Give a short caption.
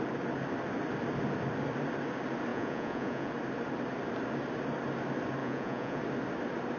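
Torrential thunderstorm downpour driven by high wind: a steady, even roar of heavy rain.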